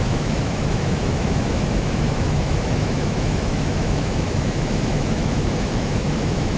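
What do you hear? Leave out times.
The Rhine Falls, a large river waterfall, heard at close range: a steady, loud rush of white water crashing over the rocks, with no change in level.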